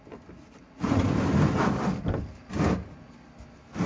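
Plastic drain pan sliding and scraping across a concrete floor, in rough bursts: one of over a second starting about a second in, a short one near the middle, and another near the end.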